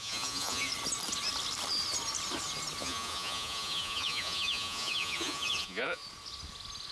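Small birds singing, with quick repeated chirps, over a faint steady high-pitched tone, and a couple of soft knocks within the first second and a half.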